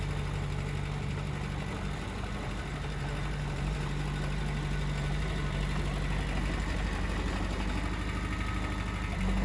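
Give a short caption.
Komatsu D20P bulldozer's diesel engine running steadily at an even speed.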